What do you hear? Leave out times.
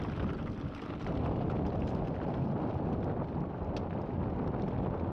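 Wind buffeting the microphone of a camera on a moving mountain bike, over the crunch and rattle of tyres rolling on a rocky gravel track, with small knocks and clicks from the bike.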